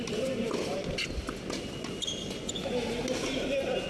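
Tennis ball hit by rackets and bouncing on a hard court during a rally: four or so sharp pops, irregularly spaced, the loudest near the end.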